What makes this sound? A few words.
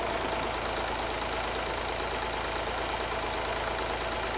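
engine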